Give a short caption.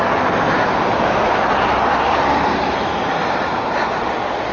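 Cars passing close by on a rain-soaked dual carriageway, their tyres hissing through the wet road surface.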